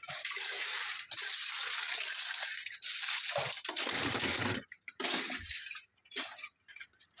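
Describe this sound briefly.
Broken hard-plastic scrap (appliance casings and electrical fittings) clattering and rattling as the pieces are handled and dropped into a plastic tub, in several bursts with short gaps between them.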